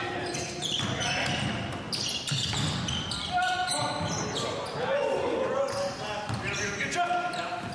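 Basketball game in a gymnasium: the ball bouncing on the hardwood court amid sharp short squeaks and players' voices calling out.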